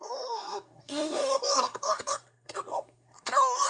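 A baby laughing in several short, high-pitched squealing bursts, the loudest one near the end.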